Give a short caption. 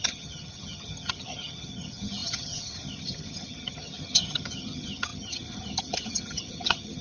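Metal spoons clicking and scraping against plastic bowls as children eat.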